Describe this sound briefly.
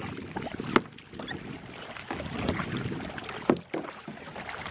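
Kayak paddle strokes dipping and splashing in the water, with wind buffeting the microphone and several sharp knocks.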